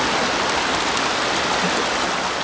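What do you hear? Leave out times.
River water rushing over shallow gravel riffles.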